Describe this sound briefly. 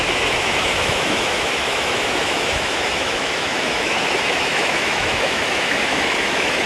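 Steady rush and hiss of shallow seawater washing at the water's edge, an even sound with no breaks.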